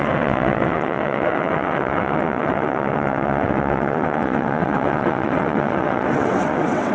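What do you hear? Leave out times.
Jet airliner's engines heard across the airfield as the plane moves along the runway.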